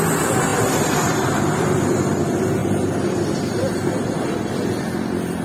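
Steady drone of a moving vehicle's engine with rushing wind and travel noise, heard from on board.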